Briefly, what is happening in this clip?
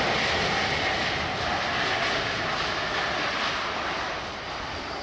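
Airbus A220's Pratt & Whitney geared turbofan engines as the jet moves past on the ground: the jet noise.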